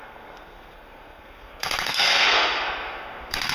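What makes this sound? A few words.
submachine gun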